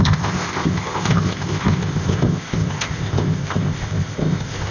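Dozens of silver carp leaping and splashing back into the water, a dense, irregular patter of splashes with sharper slaps among it, over the steady low running of an outboard motor.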